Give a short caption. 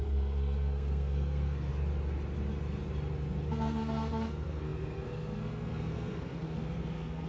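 Kenworth W900L's Cummins N14 diesel heard from inside the cab while driving, a steady low engine drone.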